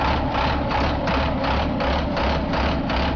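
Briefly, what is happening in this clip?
International MaxxForce DT diesel engine idling steadily.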